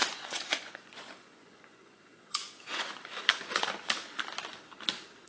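Crinkling of a snack bag of sea salt shoestring fries being handled, then, after a short lull about two and a half seconds in, a run of separate sharp crunches as the crispy fries are bitten and chewed.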